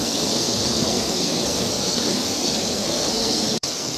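Steady high drone of insects in the garden's trees, over a low rushing of wind on the microphone. The sound drops out briefly about three and a half seconds in, and a few louder thumps come near the end.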